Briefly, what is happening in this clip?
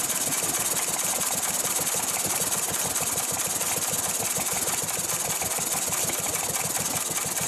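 Vintage stationary engines running steadily with a fast, regular beat.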